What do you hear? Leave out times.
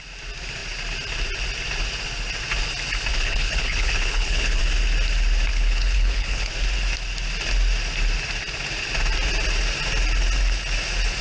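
Racing kart engine heard from on board, running hard on track.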